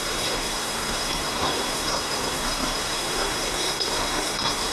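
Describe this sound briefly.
Sparse light clicks and clinks of a metal mounting plate being handled and fitted against a camper door-lock body.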